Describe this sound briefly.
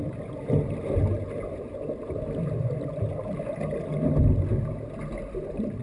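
Muffled underwater sound heard through a sealed camera housing: irregular low rumbling and sloshing of water moving against the case, with a few louder thumps.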